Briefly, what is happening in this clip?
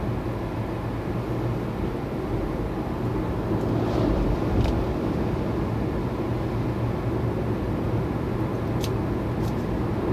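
Steady tyre and wind noise inside the cabin of a Hyundai Ioniq Electric cruising at about 90 km/h, with a low road hum and no engine note.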